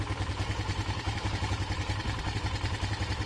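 2005 Polaris Predator 500's single-cylinder four-stroke engine idling steadily while still cold, running on fresh oil after an oil change.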